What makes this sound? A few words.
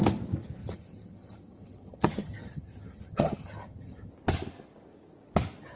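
axe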